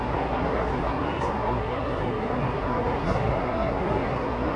Pedro II - Brás, São Paulo - SP, 03216-050, Brasil - interior vagão de metrô de são paulo
captação estéreo com microfones internos